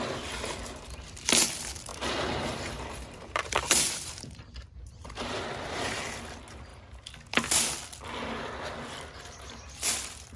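Sea snails being scrubbed by hand in a plastic basin of water: many small shells grinding and clattering together with sloshing water, with a sharper, louder burst of clatter every two to three seconds.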